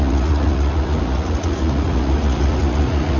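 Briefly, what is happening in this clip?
Amtrak P42 diesel locomotives idling: a steady low rumble and hum with a few constant tones over it.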